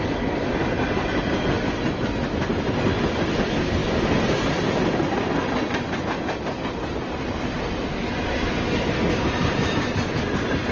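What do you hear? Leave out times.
Freight cars of a passing freight train rolling by close at hand: a steady rumble and clatter of steel wheels on the rails.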